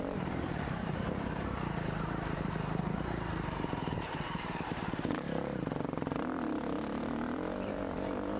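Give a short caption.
KTM 350 SX-F's single-cylinder four-stroke engine being ridden hard, its pitch rising and dropping over and over as the rider accelerates, shifts and backs off.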